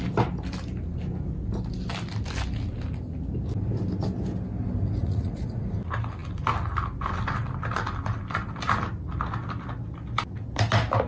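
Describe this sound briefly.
Small metal bag rings and clasps and a clear plastic compartment box being handled: scattered light clicks and clinks.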